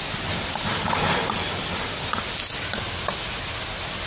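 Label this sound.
peacock pecking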